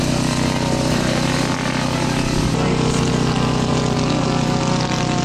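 Radio-controlled model airplane's engine and propeller droning steadily at a constant pitch.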